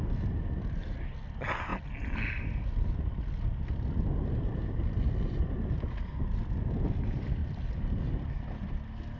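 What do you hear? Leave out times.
Steady low rumble of wind buffeting the camera microphone over a trolling boat's running motor.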